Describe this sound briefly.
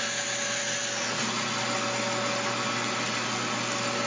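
A power saw running and cutting wood in repeated passes, loud and steady.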